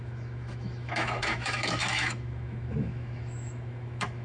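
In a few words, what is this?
strap buckle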